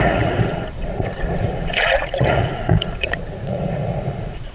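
Water heard from under the surface as a snorkeler swims: muffled rushing and gurgling in surges, with a few sharp knocks, the loudest about two and a half seconds in.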